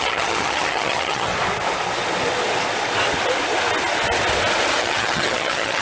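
Steady rush and splash of choppy water along the hulls of a solar electric catamaran moving through waves, with a few small splashes standing out.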